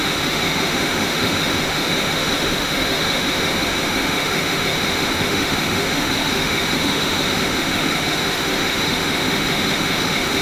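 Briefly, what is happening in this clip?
Steady low background hiss with a faint, even hum: the recording's noise floor between the narrator's words.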